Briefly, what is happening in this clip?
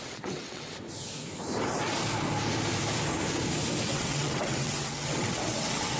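Commutator welding machine at work.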